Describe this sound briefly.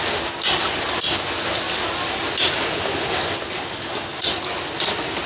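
Close-up eating sounds of rice and curry eaten by hand: wet mouth clicks and chewing, with fingers squishing rice on a steel plate.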